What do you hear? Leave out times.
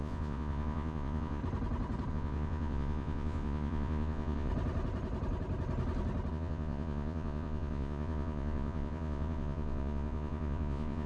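The motor of a wooden outrigger boat (bangka) running steadily under way, a dense low pulsing drone that holds the same pace throughout.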